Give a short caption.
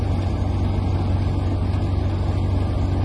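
Tractor-driven wheat thresher running steadily while threshing, a loud constant low drone under an even rushing noise as chaff and straw dust blow out of it.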